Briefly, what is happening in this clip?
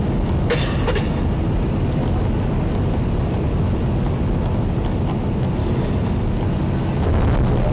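Cabin noise of a Boeing 767-300 on its landing roll: a loud, steady, deep rumble of engines and rolling gear.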